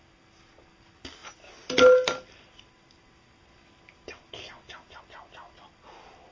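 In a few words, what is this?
PVC pipe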